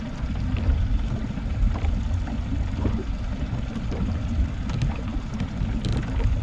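Wind rumbling on the microphone over open water, low and steady, with a few faint ticks.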